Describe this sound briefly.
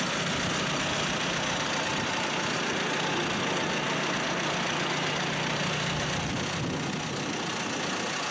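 John Deere 5115M tractor's diesel engine idling steadily, heard close up beside the engine bay.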